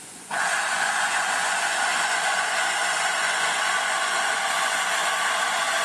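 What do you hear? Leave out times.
GWR 2884-class 2-8-0 steam locomotive No. 3822 letting off steam in a loud, steady hiss.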